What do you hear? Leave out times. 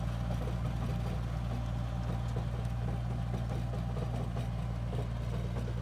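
Tractor engine running steadily at an even speed with a low drone, driving a wing harrow.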